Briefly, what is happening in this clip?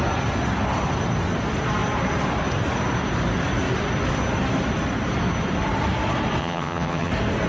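Steady low rumble of an MRT station concourse, with a thin high whine over it and faint voices in the background.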